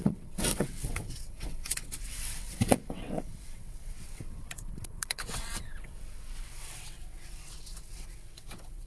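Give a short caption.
Car engine idling, heard from inside the cabin, under clicks and rustles of things being handled.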